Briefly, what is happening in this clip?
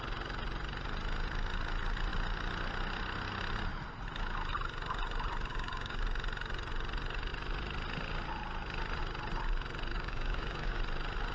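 Racing kart engine running hard through a lap, its pitch rising and falling with the throttle from corner to corner, heard through the onboard camera.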